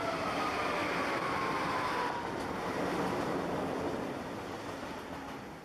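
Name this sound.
diesel locomotive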